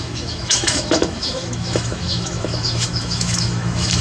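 Stainless steel bowl clinking against the metal steamer pot twice as it is set down inside, followed by a low steady hum, with birds chirping.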